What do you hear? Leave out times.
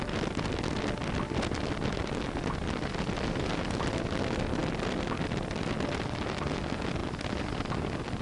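Wind rushing over the microphone of a motorcycle-mounted camera at road speed, with the motorcycle's engine running underneath.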